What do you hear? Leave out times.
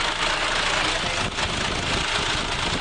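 MAN TGS truck's diesel engine idling steadily and loud, with a newly fitted power-steering pump letting its ATF circulate before the steering wheel is turned.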